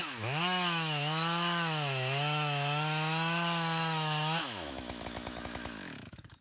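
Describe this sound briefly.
Two-stroke chainsaw idling.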